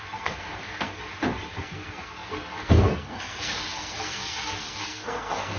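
Water running from a tap, a steady rushing hiss, with a few soft knocks and one louder thump about two and a half seconds in; the rush grows stronger and brighter just after the thump.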